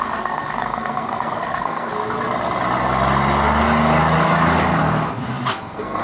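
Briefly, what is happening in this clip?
Scania R420 truck's inline six-cylinder diesel heard from inside the cab.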